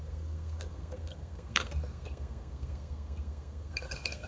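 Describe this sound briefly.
Damp orchid bark mix being dropped by hand into a glass jar and settled in the bottom: faint, intermittent rustling and crunching with light clinks against the glass, in several short bouts.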